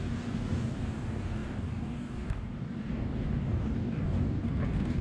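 Steady rumble of a running hydroelectric power station, a low hum over rushing water, with wind buffeting the microphone. A single light click about halfway through.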